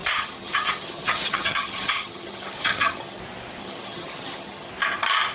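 Clear plastic bag crinkling as spare panini grill plates are unwrapped by hand, in short crackly bursts mostly in the first two seconds and again about five seconds in.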